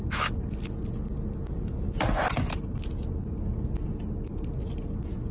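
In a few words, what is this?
foil tray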